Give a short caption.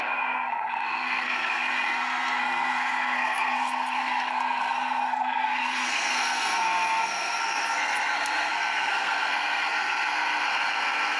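1/14-scale Tamiya Mercedes-Benz Actros RC logging truck running as it pulls its loaded timber trailer slowly forward: a steady, continuous truck-engine sound.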